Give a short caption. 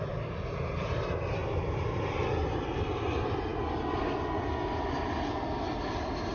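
A jet airliner passing low overhead.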